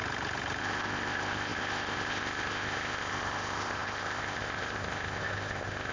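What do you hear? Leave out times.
Massey Ferguson diesel tractor engine running steadily under load as the tractor, a log chained to its rear tyre, works its way forward out of a deep mud hole.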